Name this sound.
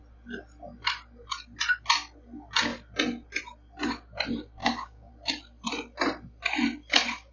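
spatula scraping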